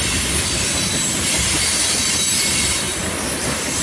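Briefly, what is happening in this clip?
A slow freight train's cars rolling past on a curve: steel wheels rumbling over the rails, with a high steady squeal from the wheels grinding against the curved rail.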